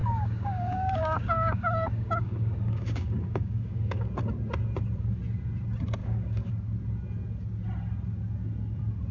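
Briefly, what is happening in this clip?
Backyard hen calling.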